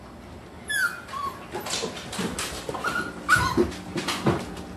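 Four-week-old puppies whimpering faintly: a short high whine that falls in pitch about a second in, and more brief whines around three seconds, with light clicks and knocks of play.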